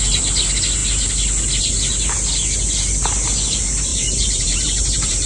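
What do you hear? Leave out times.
Steady high-pitched drone of insects, with scattered short bird chirps over it.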